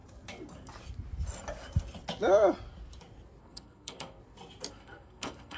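Metal tongs clicking and tapping against the steel cooking grate of a Weber charcoal kettle while poking at the burning charcoal below, to check the fire is still going. A brief wavering squeal about two and a half seconds in is the loudest sound.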